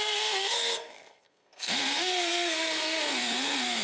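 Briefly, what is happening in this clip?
Pneumatic die grinder spinning a small wire wheel against the cast-iron exhaust manifold flange, scouring off carbon and corrosion. It gives a high whine whose pitch sags and wavers as the wheel bites.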